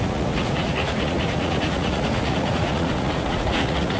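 Cotton chamois rubbing in hard wax shoe polish (Saphir Mirror Gloss) in small, quick circles, a faint, fast, rhythmic swishing of cloth on wax while a coat is worked in.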